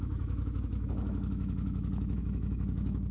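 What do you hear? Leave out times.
ATV engine running at steady revs while riding.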